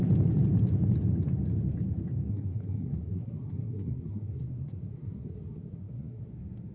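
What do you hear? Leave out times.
Jet airliner engines, heard from inside the cabin by the wing, as a steady low rumble.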